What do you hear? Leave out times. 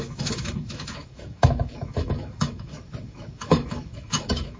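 Irregular small metallic clicks, taps and handling noises from gloved hands working the screws and brass parts of a Sinclair Harding Rosemary clock movement to free it from its case.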